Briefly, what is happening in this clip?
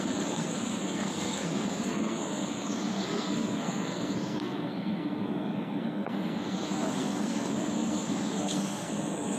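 Outdoor background ambience.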